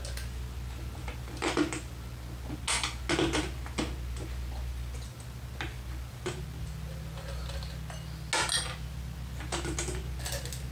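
Scattered light clicks and taps of hard candies being handled, picked out of a glass bowl and knocking against a plastic squeeze bottle, with a sharper clack about three seconds in and again about eight and a half seconds in, over a steady low hum.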